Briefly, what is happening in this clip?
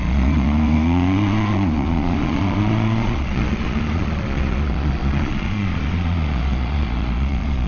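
Motorcycle engine running at cruising speed.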